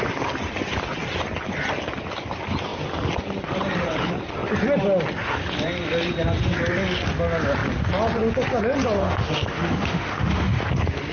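Men's voices talking in the background over footsteps on a gravel track as a group walks along.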